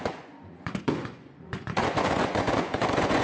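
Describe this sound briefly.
Fireworks going off in a rapid barrage of firecracker bangs.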